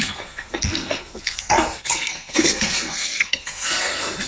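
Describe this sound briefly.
Close-up eating sounds.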